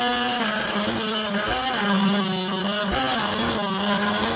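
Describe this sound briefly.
Cordless oscillating multi-tool cutting into rusted stamped-steel sheet metal on a Jeep Cherokee's rear spring-hanger pocket. It runs as a loud, steady buzz with a hissing, rasping edge, its pitch wavering slightly as it cuts.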